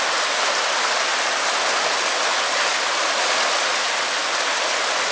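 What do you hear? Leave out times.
Canal water rushing steadily through a sluice gate, an even roar of falling water.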